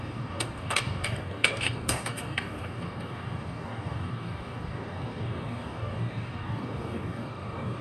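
Light clicks and taps from handling wire and tools at a control panel, several of them between about a half and two and a half seconds in, over a steady low background hum.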